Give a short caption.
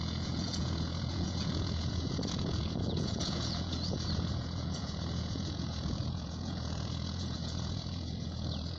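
Ford tractor engine running steadily under load as it pulls a working International square baler, the baler's mechanical clatter mixed in. The sound grows gradually fainter as the rig moves away.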